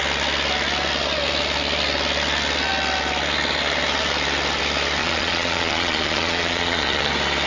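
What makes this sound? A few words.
tractor engine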